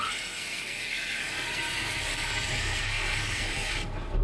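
Steady hiss of diesel fuel pumped through a nozzle into the semi-truck's tank, cutting off suddenly about four seconds in, then a low thump.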